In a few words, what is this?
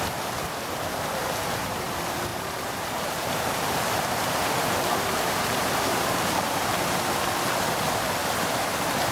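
noise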